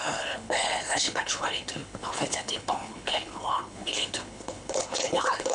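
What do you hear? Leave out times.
Close-up whispered speech in French, a young male voice whispering softly and steadily to the microphone.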